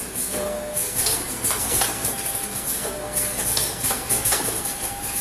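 Several DXD-50KZ liquid sachet packing machines running together: a steady mechanical clatter of irregular knocks over a constant high hiss.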